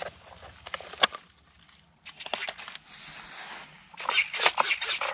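Hands rustling through clover and handling a 3D-printed flying wing: irregular clicks and rustles, then a quick run of scrapes in the last second or so.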